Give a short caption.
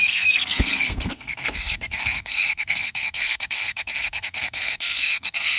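White-throated kingfisher nestlings begging: a loud, continuous, fast-ticking buzz from the brood.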